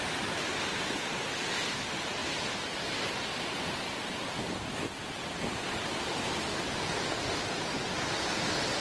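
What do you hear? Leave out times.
Steady rushing noise of wind and surf, with no engine sound from the passing ships.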